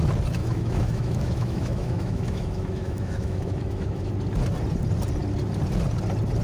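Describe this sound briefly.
Mitsubishi Pajero Sport's engine running hard, heard from inside the cabin, its pitch rising and falling as the driver speeds up and eases off. A steady rumble from the tyres on the dirt track runs underneath, with frequent short knocks and rattles from the body over the rough ground.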